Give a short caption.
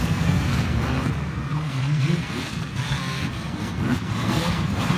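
Several motocross dirt bike engines revving up and down at once as the bikes race around the track, their engine notes overlapping and rising and falling throughout.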